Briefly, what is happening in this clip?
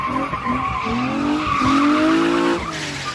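Nissan 350Z drift car sliding under power: the engine revs rise and fall repeatedly while the tyres squeal.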